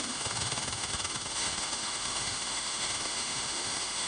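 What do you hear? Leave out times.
60,000 PSI waterjet cutter's jet blasting with a loud, steady hiss.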